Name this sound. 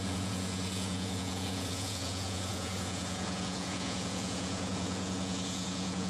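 diesel locomotive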